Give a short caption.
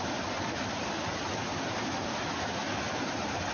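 A rocky forest stream rushing steadily over rock slabs and small cascades.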